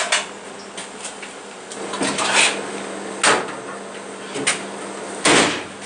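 A clothes dryer door is shut with a single solid thump about two-thirds of the way through. Before it come rustling and a few lighter knocks as a blanket-wrapped gas tank is loaded into the drum.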